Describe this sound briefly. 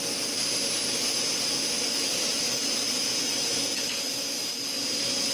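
Loud, steady machinery noise.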